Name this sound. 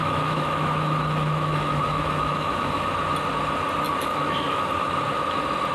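motor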